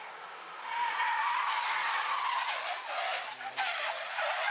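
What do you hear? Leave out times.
Tyres of a Suzuki hatchback squealing as the car skids wide, losing grip through a corner.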